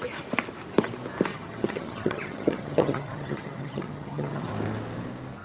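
Footsteps on hard ground, about two or three steps a second, with a couple of faint bird chirps. A low steady hum comes in about halfway through.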